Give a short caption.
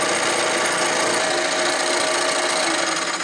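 Small metalworking lathe running while a ball turning tool cuts a rounded end on a connecting rod, a steady machine whine with several fixed tones.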